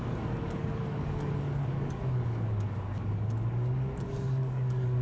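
Honda Civic 1.8 i-VTEC four-cylinder engine heard from inside the cabin while driving: a steady engine drone over road noise. Its pitch sags about halfway through and climbs again near the end.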